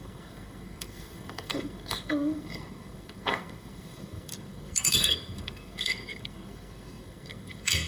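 Light metallic clicks and clinks from handling the hard disk drive's parts as a disk platter is set back onto the spindle hub. The loudest is a clink with a brief ring about five seconds in, and a sharp click comes at the very end.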